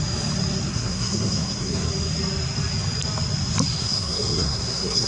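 Outdoor ambience: a steady high-pitched insect drone over a low rumble, with two sharp clicks a little past halfway, the second the louder.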